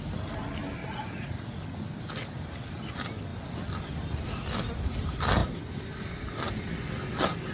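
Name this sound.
cow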